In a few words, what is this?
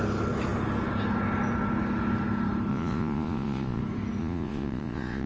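engine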